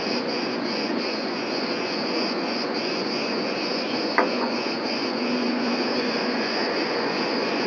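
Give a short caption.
Summer chorus of crickets chirring steadily in a high band.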